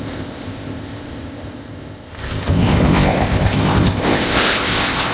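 Wind buffeting the microphone over the rush of water along a sailboat's hull while under sail, starting abruptly about two seconds in.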